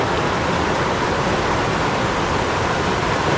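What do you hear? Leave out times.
Muddy stormwater from a flash flood rushing steadily through a sediment trap into a flood-control pond, a continuous rushing noise.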